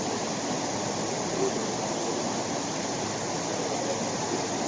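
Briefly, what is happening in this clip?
Waterfall pouring into a pool.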